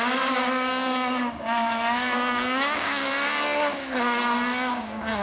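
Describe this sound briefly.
Rally car engine at full throttle on a gravel stage, its pitch repeatedly climbing through the revs and dropping at each gear change and lift.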